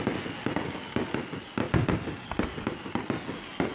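Fireworks display: aerial shells and crackling stars going off in quick, irregular succession, sharp bangs about three or four a second over a steady hiss.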